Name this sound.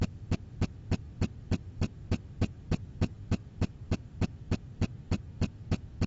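clicking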